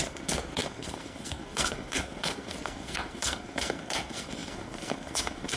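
A tarot deck being shuffled hand to hand, with small packets of cards dropped from one hand onto the deck in the other. It makes a run of short, irregular card slaps and flicks, a few a second.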